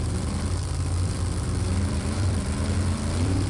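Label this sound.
drag car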